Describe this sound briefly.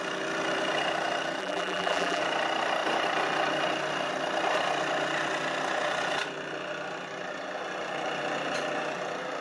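Dremel scroll saw running, its reciprocating blade cutting a curved wooden hair-pin blank, with a steady motor hum under the rasp of the cut.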